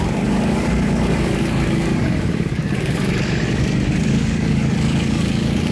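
A motor vehicle's engine running with a steady, even hum.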